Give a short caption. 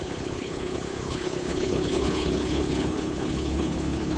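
Motorcycle engine running while being ridden, its revs rising and falling.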